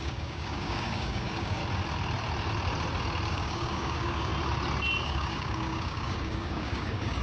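Diesel engine of a red MSRTC state transport bus running steadily, a low rumble. The audio opens with a sudden knock, and a brief high-pitched beep sounds about four and a half seconds in.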